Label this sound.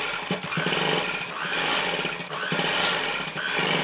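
sewing machine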